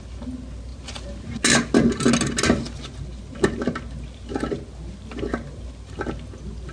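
Tongue-and-groove pliers on the metal nut of a toilet's closet bolt, tightening it down: a loud rattling clatter of metal clicks about one and a half seconds in, then single sharp clicks under a second apart.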